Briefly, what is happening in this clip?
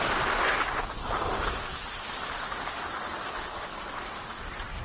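A car being driven through an e-brake turn.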